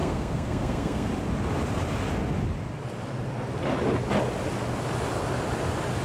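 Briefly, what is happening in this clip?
Surf and wind noise, with the steady low drone of a motorboat's engine and repeated splashes as its hull crashes through the waves.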